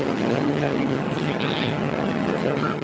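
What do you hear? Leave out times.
Steady, loud room ambience: a continuous rumble and hiss with indistinct voices from several people in the room.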